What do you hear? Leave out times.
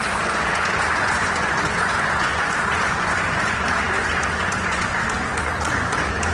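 A small group of people applauding, clapping their hands.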